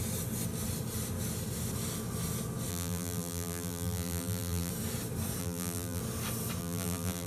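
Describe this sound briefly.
Gravity-feed airbrush spraying paint onto small plastic model parts: a steady hiss of air and paint, cut into many short bursts by the trigger, over a steady low hum.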